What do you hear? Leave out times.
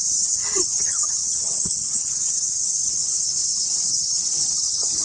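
Insect chorus giving a steady, high-pitched chirring drone, with faint scattered clicks beneath it.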